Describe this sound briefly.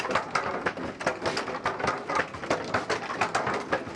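Wooden pestles of a coffee stamp mill dropping into stone mortars, pounding coffee.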